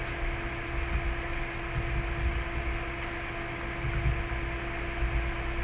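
Steady electrical hum and hiss, with faint, irregular computer-keyboard clicks from typing.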